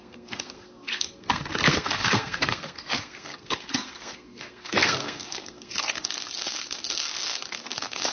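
Foil wrapper and packaging of a trading card box crinkling and tearing as it is opened by hand, in irregular bursts that are loudest about one and a half seconds in and again about four and a half seconds in.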